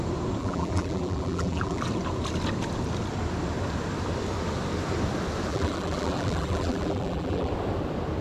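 Steady rushing of stream water, with a few faint clicks about one to three seconds in.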